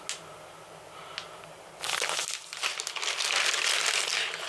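Plastic packaging crinkling as a white poly shipping mailer is handled and rummaged through. It starts about two seconds in, after a couple of faint clicks.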